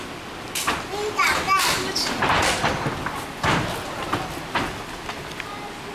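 Karate students drilling a continuous sequence of techniques together: a series of short, sharp snaps and thuds from uniforms snapping and bare feet on a wooden floor, with a few brief voices in between.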